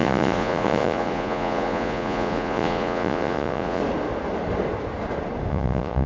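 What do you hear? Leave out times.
Hankyu electric train passing close by.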